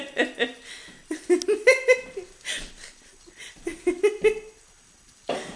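Human laughter: several short bursts of giggling, each a quick run of rapid repeated 'ha' pulses.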